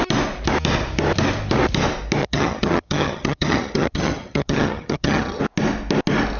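A leather maul striking a metal punching tool held upright on leather over a rubber punching board. The blows are sharp, steady and evenly spaced, about three a second, as holes are punched through the leather.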